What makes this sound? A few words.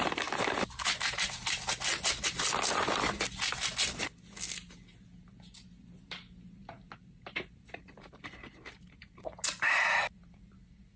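snack bag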